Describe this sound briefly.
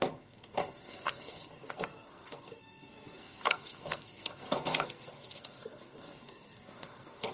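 Scattered clicks and plastic rustles of a power supply tester's connectors being fitted onto a PC's 24-pin and CPU power cables by gloved hands.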